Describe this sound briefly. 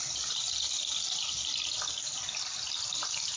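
Minced meat frying in oil in an aluminium pot: a steady sizzling hiss with fine crackles.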